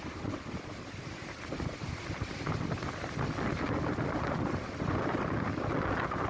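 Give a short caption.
Gale-force wind buffeting the microphone: a loud, rumbling rush that swells and eases in uneven gusts.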